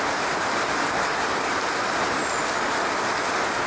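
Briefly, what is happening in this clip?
Steady rain falling on a garage roof, a dense, even patter of drops.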